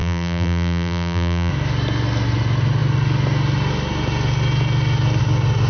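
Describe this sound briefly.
Engine of a SPIDER ILD02 remote-controlled slope mower running steadily while it cuts tall grass.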